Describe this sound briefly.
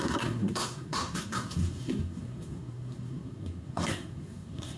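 Plastic sport-stacking cups clacking together and tapping down on a stack mat as they are stacked up and collapsed.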